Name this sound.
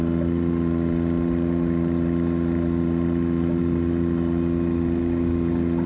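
tractor engine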